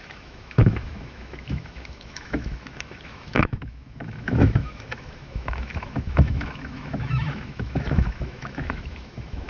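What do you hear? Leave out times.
Kayak being paddled.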